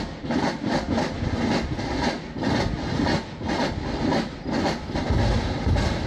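Marching-band drums of massed brass bands beating a steady march rhythm, about two strokes a second, snare and cymbal strokes with the bass drum coming in heavily near the end.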